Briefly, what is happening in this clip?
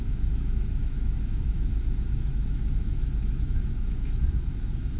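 A 1997 Honda Del Sol's engine idling steadily, heard from inside the cabin with the air-conditioning blower running: a continuous low rumble under a steady rush of air.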